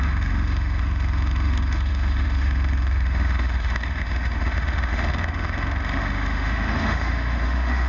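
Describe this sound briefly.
Go-kart engine running close to the microphone as the kart is driven.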